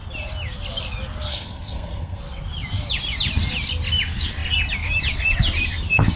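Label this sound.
birds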